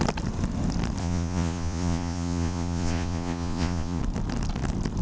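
Steady wind rumble on a rider's camera microphone with scattered small clicks, as an oncoming car and a truck pass close by in the opposite lane.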